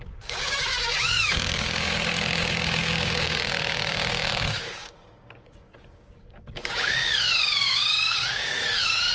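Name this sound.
drill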